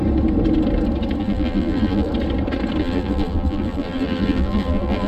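Mountain bike riding down a long flight of concrete stairs: the tyres and suspension take each step in quick succession, giving a continuous rattling rumble with heavy low-end noise on the handlebar-mounted camera.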